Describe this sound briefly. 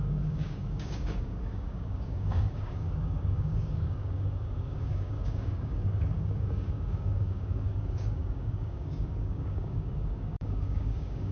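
Low steady rumble of the electric train running, with a few light clicks.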